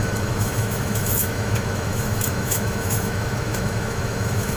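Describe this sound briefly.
A few faint, short clicks and taps from handling the glass bowl of a small food chopper, over a steady low room hum.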